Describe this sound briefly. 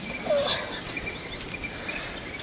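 Rural outdoor ambience: small birds chirping faintly, with a thin, steady high call running under it and a few light clicks.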